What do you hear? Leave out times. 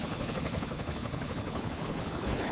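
A helicopter's rotor turns steadily, the blades chopping rapidly over the engine noise.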